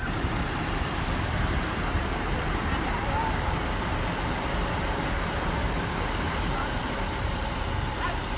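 Heavy diesel earthmoving machinery running, a steady low engine noise without breaks.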